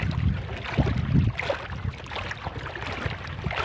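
Gusty wind rumbling on the microphone over sea water sloshing against a small outrigger boat on choppy water.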